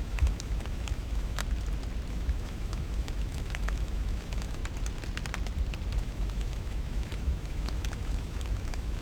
Sound effects > Natural elements and explosions
Rain lightly hitting leaves sounding also like a fire